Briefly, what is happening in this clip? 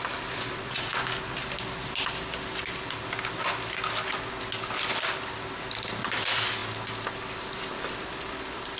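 Scattered faint clicks and taps of fingers handling paper and pressing small paper roses and leaves onto a card on a cutting mat.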